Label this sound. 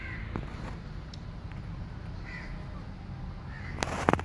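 rustling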